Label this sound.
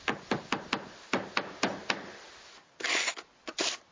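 hammer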